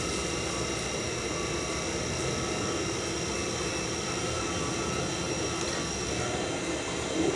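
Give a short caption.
Electric potter's wheel running at a steady speed.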